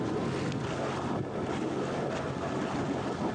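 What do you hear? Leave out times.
Wind buffeting the microphone on a boat under way, over a steady low engine hum and water washing past the hull.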